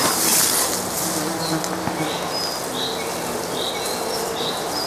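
A flying insect buzzing close by, its hum wavering up and down in pitch. Behind it, short high chirps repeat about once a second.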